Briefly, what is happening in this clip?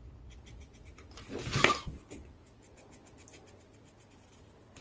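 Felt-tip markers handled and used on a spiral sketchbook.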